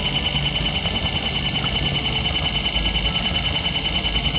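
iPhone camera shutter sound in burst mode, a rapid, steady run of clicks while the shutter button is held down. The burst is being used as a load test of a newly replaced battery.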